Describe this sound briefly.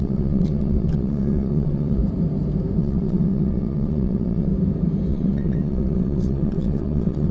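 Steady low rumble of an Airbus A320's jet engines at taxi idle, heard inside the cabin as the aircraft rolls along the apron.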